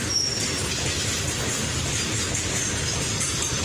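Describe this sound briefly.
Loaded freight wagons running past at high speed: a steady rumble and clatter of steel wheels over the rails.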